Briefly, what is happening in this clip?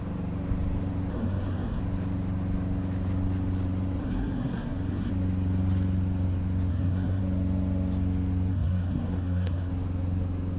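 A steady low mechanical hum.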